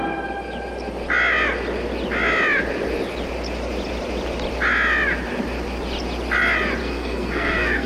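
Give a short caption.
Crow cawing.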